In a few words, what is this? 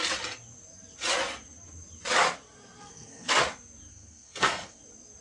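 shovel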